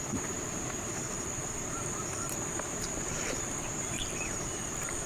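Insects droning with one steady high-pitched tone, and scattered soft clicks of someone eating with his fingers, picking at a chicken bone.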